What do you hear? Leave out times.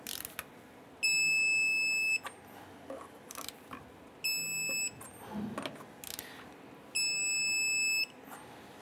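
Torque wrench tightening lug nuts to 135 foot-pounds.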